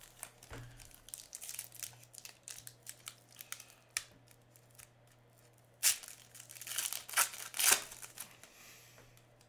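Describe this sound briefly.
Foil wrapper of a 2017 Panini Elite Extra Edition trading-card pack crinkling and being torn open.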